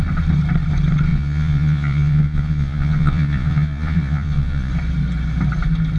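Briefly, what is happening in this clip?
Motorcycle engine running steadily as the bike is ridden, its low note rising and falling a little with the throttle.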